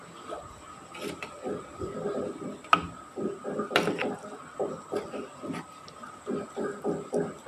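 Metal spoon stirring grated cassava, sugar and coconut milk in a glass bowl: repeated wet stirring strokes a few times a second, with sharp clinks of the spoon against the glass about three and four seconds in.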